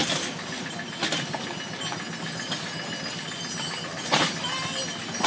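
Horse pulling a cart, its hooves clopping and its harness bells jingling, with sharp clinks about a second apart.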